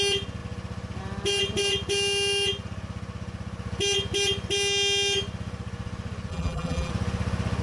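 Motor scooter engine idling steadily while its horn is sounded. The end of a long beep comes first, then two sets of two short beeps and one long beep, a couple of seconds apart.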